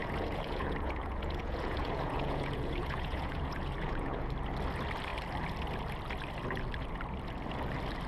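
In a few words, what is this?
rowing boat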